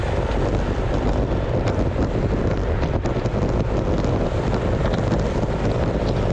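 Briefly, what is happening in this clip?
Steady wind rushing over the microphone of a camera mounted on a moving road bike, riding in a pack of cyclists.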